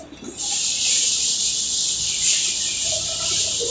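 Chalkboard duster rubbing chalk off a blackboard: a steady, even hiss that starts about half a second in.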